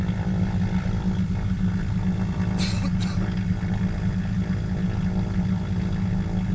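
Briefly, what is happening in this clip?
The twin six-cylinder Lycoming piston engines of a Shrike Commander 500S idling on the ground, heard from inside the cockpit.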